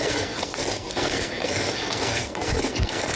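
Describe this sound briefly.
Hand-turned 12-inch post hole reamer scraping and rasping as its cutters shave soil from the walls of a 6-inch pilot hole, with small irregular scratches and knocks throughout.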